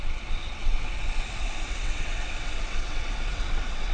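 City traffic heard from a moving bicycle: a steady hiss of passing cars and road noise over an uneven low rumble of wind on the microphone.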